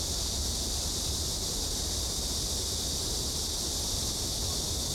吳厝, Daying Rd., Daxi Dist. - Riverside Park
The plane flew through, wind, bird, Cicada sound, Riverside Park
Zoom H2n MS+XY